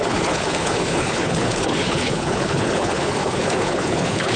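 Steady rain during a tornadic thunderstorm, an even hiss with scattered sharp taps of drops.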